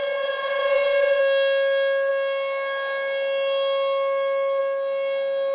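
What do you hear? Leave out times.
American Signal T-128 outdoor warning siren sounding a steady, unwavering tone during a tornado siren test.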